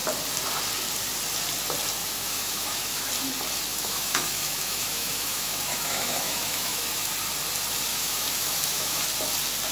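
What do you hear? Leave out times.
Garlic, ginger and onion paste sizzling in hot oil in a non-stick wok, being fried until brown. It is stirred with a wooden spatula, which scrapes and taps against the pan now and then.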